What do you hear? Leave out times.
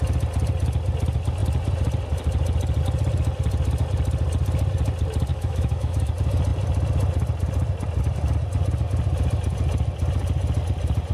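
Buell XB9S Lightning's air-cooled V-twin engine idling steadily, a constant low, rapidly pulsing throb.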